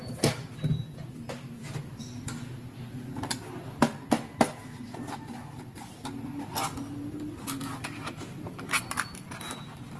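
Hard plastic toys being handled: scattered sharp clicks and taps as a pink plastic toy handbag is picked up and its case clicked open into a toy makeup palette, with a quick cluster of clicks near the end.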